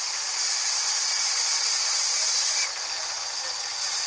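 Large vertical band sawmill ripping a rain tree log: a steady, loud high hiss from the blade cutting wood over the low hum of the running motor. About three seconds in the hiss suddenly thins and eases as the blade runs out of the end of the cut.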